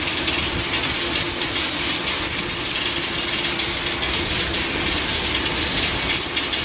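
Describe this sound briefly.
Steady jet whine and rushing noise from a Boeing 747-400 as a tug pushes it back, with a constant high whine and a low hum over the roar.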